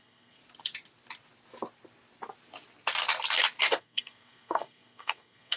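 Crinkling of a plastic-backed sheet of adhesive foam dimensionals as it is picked up and handled, loudest about three seconds in, with scattered light clicks and taps before and after.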